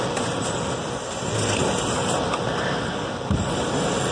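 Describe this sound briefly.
A deck of playing cards being swept up from a ribbon spread on a cloth playmat and handled in the hands.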